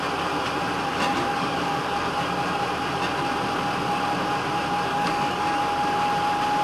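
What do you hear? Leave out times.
The engine of a rail vehicle runs steadily as it travels along the track.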